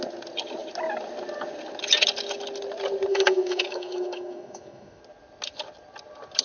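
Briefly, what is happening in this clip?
A car door being opened.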